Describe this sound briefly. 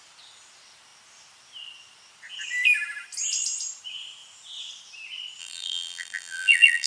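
Small birds singing: several phrases of high chirps and trills with short pauses between them.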